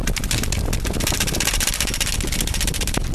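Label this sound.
paintball marker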